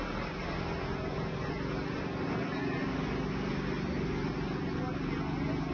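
A steady mechanical drone under a dense outdoor background, with a few steady hums that change pitch about half a second in.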